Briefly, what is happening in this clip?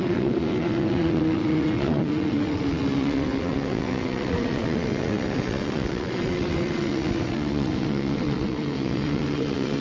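BMW S1000RR inline-four with a full Akrapovič exhaust under hard acceleration.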